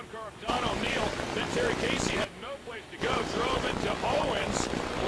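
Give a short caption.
Dirt late model race cars' V8 engines running hard in a pack on a dirt oval.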